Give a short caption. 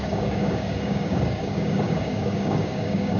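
Hotpoint Ariston front-loading washing machine in its wash cycle: the drum turns with motor hum and soapy water sloshing.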